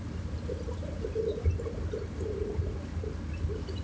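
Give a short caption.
River water lapping and splashing close by, small irregular splashes over a steady low rumble.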